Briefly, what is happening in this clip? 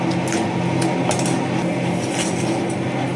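Steady hum of a small motor, with a few light clicks and scrapes of a steel serving spoon on pieces of crab masala on a plate.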